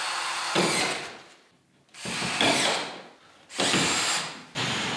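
Cordless drill-driver running in four short bursts of about a second each, driving screws through a plasterboard sheet into the framing.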